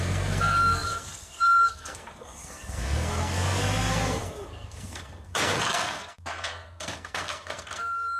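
Forklift reversing alarm beeping in repeated steady tones over a low rumble, with a short burst of crashing noise about five seconds in as its pallet load of sacks spills onto the floor.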